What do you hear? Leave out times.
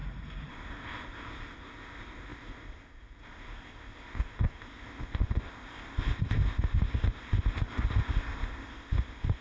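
Wind buffeting the microphone of an action camera moving fast downhill, in loud irregular low gusts and rumbles, over a steady hiss of the rider's edges scraping across packed snow.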